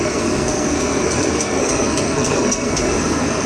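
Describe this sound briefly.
Handheld gas blowtorch burning with a steady rushing hiss, held on without a break.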